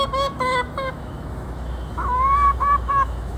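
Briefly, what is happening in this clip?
Backyard hens calling as they forage.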